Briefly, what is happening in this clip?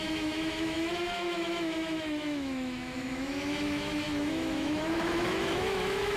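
Strider Flex 250 FPV quadcopter's brushless motors and propellers whining, heard from the quad itself.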